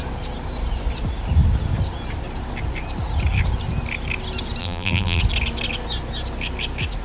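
Great reed warbler singing: phrases of rapid, repeated short notes beginning about one and a half seconds in and strongest in the second half, over a low, uneven rumble.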